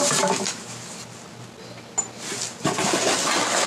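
Soft rustling and light handling noises of items being moved in and out of an open cardboard box, with one small sharp click about two seconds in.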